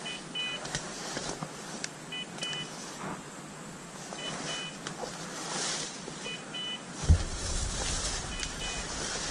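A hunting dog's beeper collar giving a short double beep about every two seconds, over rustling and crackling from walking through dry brush. About seven seconds in comes a sharp thump, followed by a low rumble.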